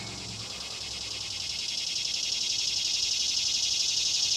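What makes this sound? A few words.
insects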